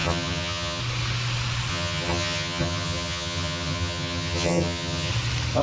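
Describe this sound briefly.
Yardlong beans and pork sizzling in a stainless steel wok as they are tossed with two wooden spatulas, with a few light taps of wood on the pan.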